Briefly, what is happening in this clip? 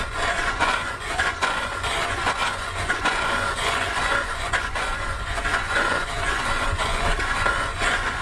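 Hand-cranked ice auger grinding and scraping down through the ice, its blades shaving it into slush.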